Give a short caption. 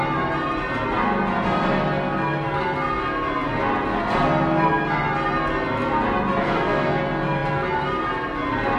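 The ring of twelve church bells at St Sepulchre-without-Newgate, tenor 28-2-16 cwt in C sharp, ringing changes.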